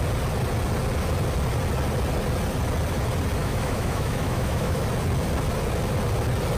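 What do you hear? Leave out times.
Aircraft engine noise and rushing wind in the cabin of a jump plane flying with its side door open. The sound is loud and steady throughout.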